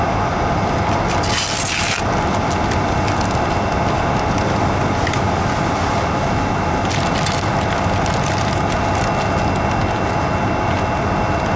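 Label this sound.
hum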